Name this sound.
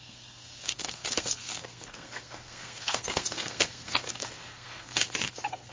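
dog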